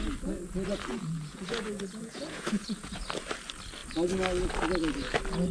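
A low voice intoning in long held notes that glide slowly between pitches, in two phrases with a pause of about a second between them, followed by a short laugh near the end.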